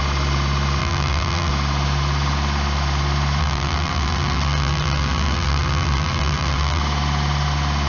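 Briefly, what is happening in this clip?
Mercedes-Benz 190SL four-cylinder engine idling steadily on its twin Solex carburetors while it warms up, shaking enough to shake the camera.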